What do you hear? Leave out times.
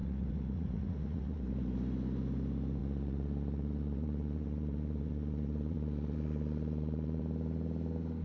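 Suzuki Hayabusa inline-four engine running under way. Its pitch shifts in steps several times.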